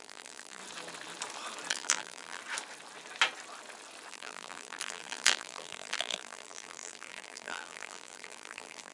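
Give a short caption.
A pot of oden broth boiling at a steady bubble.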